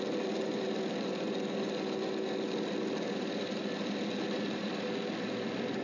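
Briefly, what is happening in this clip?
Wood lathe running while a turning tool cuts the face of a spinning wooden disc: a steady hiss of cutting over the lathe's hum.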